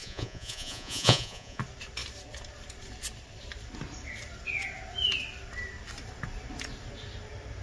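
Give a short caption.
Scattered small clicks and taps of hands and tools working cold-porcelain clay on a work table.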